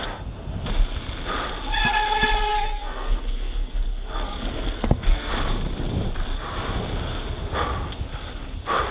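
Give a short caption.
Mountain bike descending a dirt trail: wind buffeting the microphone with steady rumble, tyres on dirt and frequent rattles and knocks from bumps.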